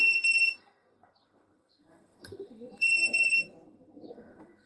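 RFID card reader beeping as a card is held to it: two quick runs of about three high beeps, roughly three seconds apart.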